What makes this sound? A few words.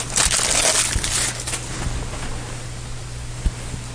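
card pack wrapper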